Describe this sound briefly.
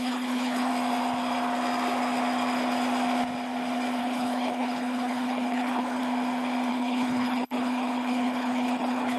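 3D printer's Y-axis stepper motor, driven by a TMC2209, making a sensorless homing move.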